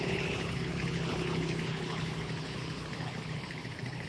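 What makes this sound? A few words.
engine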